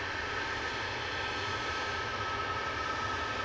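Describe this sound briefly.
Tu-22M3 bomber's NK-25 turbofan engines idling on the ground: a steady jet whine with a high whistling tone, swelling slightly now and then.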